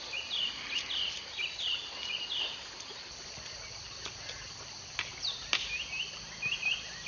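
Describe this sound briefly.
Forest ambience: insects droning steadily at a high pitch, with birds chirping in short clusters of quick, falling notes scattered through, and occasional sharp clicks.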